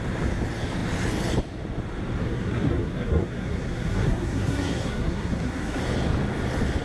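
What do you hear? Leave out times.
Kawasaki Ninja 250R's parallel-twin engine running steadily at cruising speed, mixed with wind rush and the hiss of tyres on a wet road.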